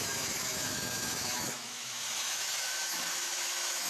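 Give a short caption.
Angle grinder with a cut-off disc cutting through steel.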